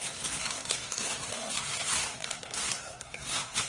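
Plastic wrapping of a squishy toy crinkling as it is handled, an irregular run of crackles.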